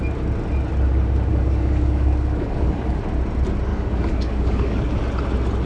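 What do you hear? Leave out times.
Heavy low rumble of a sport-fishing boat at sea, wind buffeting the camera's microphone over the hull and engine noise, swelling and dropping in stretches. A few sharp clicks or knocks stand out.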